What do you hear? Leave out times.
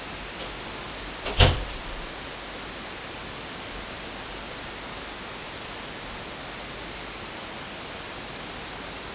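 Steady hiss of a camcorder's microphone recording a quiet room.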